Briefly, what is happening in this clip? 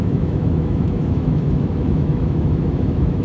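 Steady drone of a jet airliner's cabin in flight, heard from a window seat by the wing: a deep, even rumble of engines and airflow with a faint steady hum above it.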